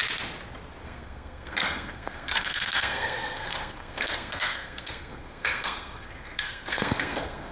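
A ratchet wrench clicking in two quick runs, at the start and about two and a half seconds in, as intake manifold bolts are tightened down, followed by scattered single clicks and light knocks of tools on metal.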